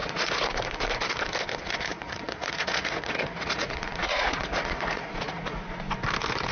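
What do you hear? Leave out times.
Plastic treat packaging crinkling and rustling in several stretches as it is handled and opened, with scattered sharp clicks and knocks of hard treats and a plastic container between them.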